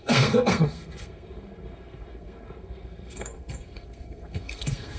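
A man's short bout of coughing just after the start, a few quick coughs in under a second. Then faint room tone with a low steady hum and a few small clicks.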